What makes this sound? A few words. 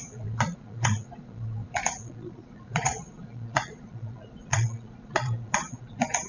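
computer mouse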